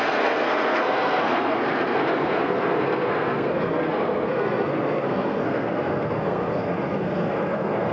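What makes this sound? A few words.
jet aircraft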